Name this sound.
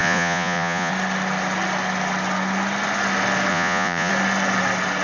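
limousine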